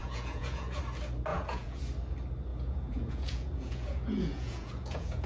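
Kitchen handling sounds over a steady low hum: one sharp knock about a second in, and a short low voice sound a little after the middle.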